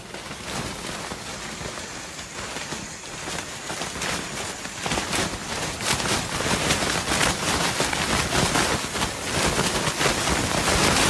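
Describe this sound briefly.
Tent fabric flapping and snapping hard in a gale, a rapid crackle of the tent walls with wind buffeting the tent.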